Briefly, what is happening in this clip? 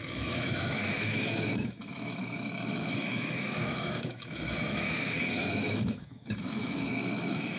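Tyco Mantua 4-6-2 HO-scale model steam locomotive running along the track, its electric motor and gears whirring with a thin steady whine.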